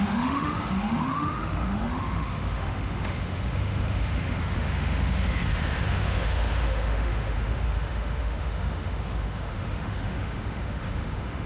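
Emergency-vehicle siren in a fast yelp of repeated rising sweeps, about two a second, fading out about one and a half seconds in, over steady city traffic noise. A low traffic rumble swells in the middle, and a thin high tone holds and then falls away around five and a half to six and a half seconds in.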